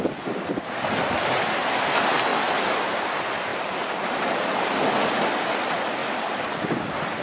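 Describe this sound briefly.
Sea surf washing and breaking over jagged shoreline rocks: a steady rushing and fizzing of foaming water that swells and eases with each wave.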